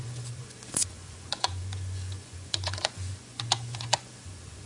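Computer keyboard being typed on: scattered key clicks, singly and in quick runs of two or three, over a low hum that cuts in and out.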